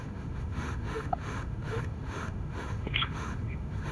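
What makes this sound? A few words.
servo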